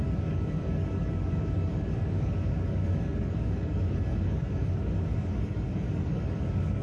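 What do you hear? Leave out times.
Inside the passenger cabin of an Airbus A220-300: the steady, loud drone of its Pratt & Whitney PW1500G geared turbofan engines and cabin noise. It is a deep rumble with a few faint steady tones on top, and it does not change.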